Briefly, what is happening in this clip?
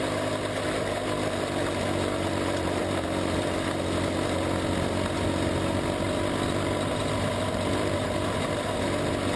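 Jr sprint car engine heard from on board, running under race load on a dirt oval. Its pitch rises and falls gently in slow waves through the corners and straights, over a steady rush of noise.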